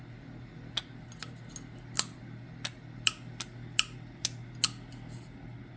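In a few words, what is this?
oil can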